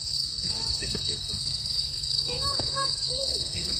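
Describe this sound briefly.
Steady, high-pitched chorus of insects such as crickets.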